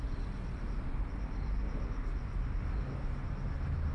宜蘭市南津里, Yilan County - under the railroad tracks
In the bottom of the track, Traffic Sound, Birds, Trains traveling through
Sony PCM D50+ Soundman OKM II
Yilan County, Taiwan, 26 July 2014